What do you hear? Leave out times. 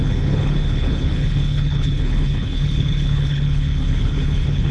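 Fishing boat's engine and deck machinery running steadily: a low drone with a thin, steady high whine above it.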